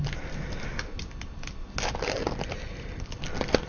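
Pokémon trading card booster pack wrapper crinkling and tearing as it is torn open by hand, in short scattered crackles that are busiest around the middle.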